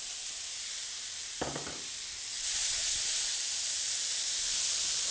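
Cauliflower mixture with tomato paste sizzling in a stainless steel pan preheated in a very hot oven, a steady hiss that grows brighter about two and a half seconds in. A short knock comes about one and a half seconds in.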